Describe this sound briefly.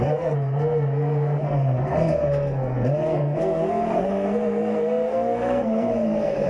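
Renault Clio Sport rally car's four-cylinder engine, heard from inside the cabin and driven hard on a stage.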